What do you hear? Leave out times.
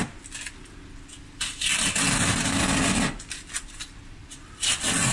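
Masking tape being peeled off a painted canvas.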